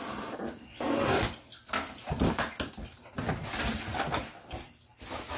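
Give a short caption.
Cardboard shipping box being opened and unpacked by hand: flaps and packing material rustling and crinkling, with a few sharper knocks.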